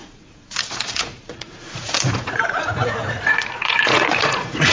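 A few sharp clicks about a second in, then studio audience laughter building from about two seconds in.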